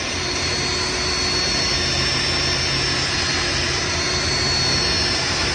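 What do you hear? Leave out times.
Cordless DeWalt drill spinning a buffing pad against a plastic headlight lens, its motor whining steadily.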